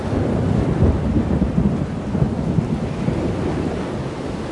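Hurricane-force wind blowing in heavy gusts against the microphone, with driving rain and storm-surge waves washing over a seafront. The low wind rumble is loudest about a second into the gusts.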